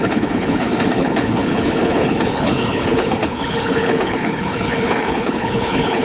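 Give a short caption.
Coal train's railcars rolling past, wheels clacking over the rail joints, with a steady high-pitched whine throughout.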